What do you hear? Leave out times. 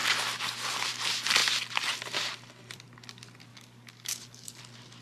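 Plastic packaging and paper crinkling in handled bursts as a small order is packed by hand, a holographic plastic baggie and a pink mailer among them.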